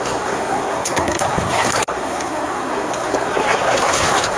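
Water washing and lapping around a canoe, a steady noisy wash, with a few sharp clicks between one and two seconds in. The sound drops out for an instant about halfway through.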